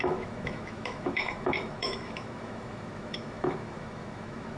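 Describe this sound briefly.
Steel knife and fork cutting French toast on a ceramic plate.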